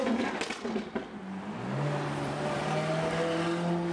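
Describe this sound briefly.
A sports car's engine revving hard as it drives past, the pitch sweeping sharply upward.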